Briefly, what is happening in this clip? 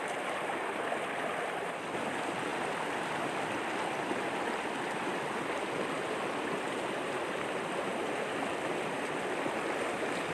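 Shallow rocky stream rushing and splashing over boulders.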